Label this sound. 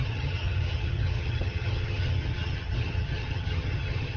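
rumble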